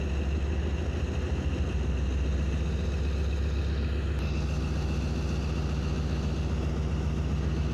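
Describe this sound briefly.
ZCU-30 diesel-electric locomotive's engine running with a steady, loud low drone as it hauls the train out of the station, passing close by.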